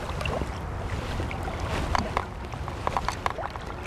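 River water sloshing and lapping, with many small irregular plops and splashes over a steady low rumble.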